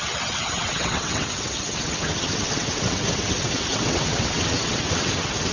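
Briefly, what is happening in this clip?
Vevor Cut 50P pilot-arc plasma cutter's AG60 hand torch cutting sheet metal at about 21 amps: a loud, steady rushing hiss of air and arc.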